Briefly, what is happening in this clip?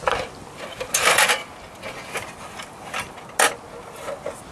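Pomoly T1 folding wood stove being unfolded and assembled by hand: thin metal panels clinking, scraping and rattling against each other in irregular bursts.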